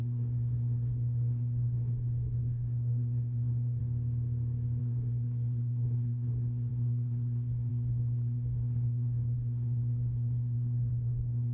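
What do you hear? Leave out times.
ATR 72-600's Pratt & Whitney PW127 turboprop and propeller droning steadily at climb power just after takeoff, heard inside the cabin beside the engine. A deep, even hum with a fainter higher hum above it, no change in pitch.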